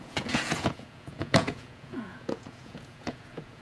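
Plastic reptile tubs being handled: scattered knocks, clatters and short scrapes as a tub is moved and opened, the loudest knock about one and a half seconds in.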